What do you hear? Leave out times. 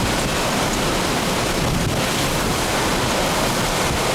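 Hurricane-force winds blowing hard and without letup, buffeting the microphone in a loud, steady rush.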